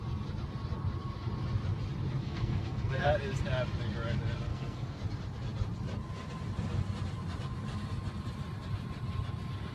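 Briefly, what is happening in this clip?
Steady road and engine rumble of a car driving at highway speed, heard from inside its cabin, with a thin steady whine running over it.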